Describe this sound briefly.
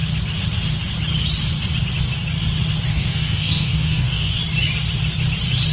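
Outdoor ambience: a steady low rumble with many short, high bird chirps scattered throughout.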